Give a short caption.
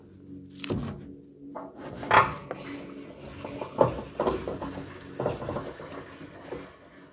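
Scattered clanks and knocks of a tractor being refuelled by hand, a gas can and filler cap being handled.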